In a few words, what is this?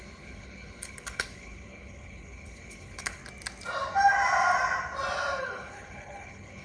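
rooster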